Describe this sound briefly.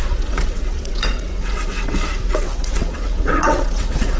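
Metal fork clinking and scraping on a ceramic plate while cutting through lasagna, a few scattered light clinks, over a steady low hum.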